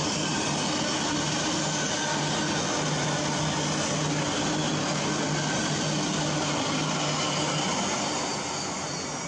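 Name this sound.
freight train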